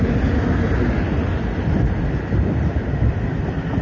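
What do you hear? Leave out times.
ET22 electric freight locomotive running past.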